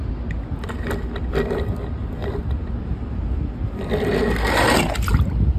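Die-cast toy car handled with light clicks, then a louder rushing scrape and splash about three and a half seconds in as it slides down a plastic slide into a shallow paddling pool of water. A low wind rumble on the microphone runs underneath.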